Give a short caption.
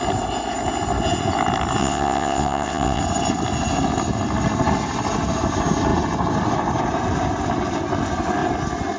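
Helicopter flying past overhead.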